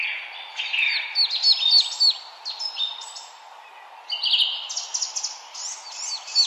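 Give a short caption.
Several forest songbirds singing at once, overlapping chirps, whistled phrases and rapid trills, over a steady background hiss.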